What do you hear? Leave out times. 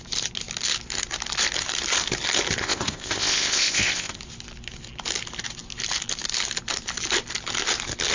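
Stack of cardboard trading cards flipped through and sorted by hand.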